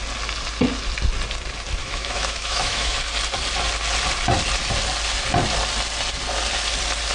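Garlic and chopped parsley and basil frying in hot olive oil in an enameled pot: a steady sizzle, with a silicone spatula stirring and knocking against the pot three times.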